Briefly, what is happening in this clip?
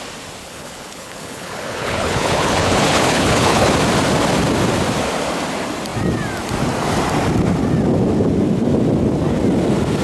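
Sea surf breaking on a sandy beach, waves rushing up the shore and drawing back in long swells, three big surges with quieter dips between. Wind rumbles on the microphone.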